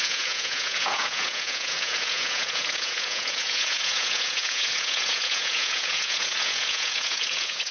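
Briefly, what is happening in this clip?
Slabs of pork belly sizzling in hot oil in a frying pan.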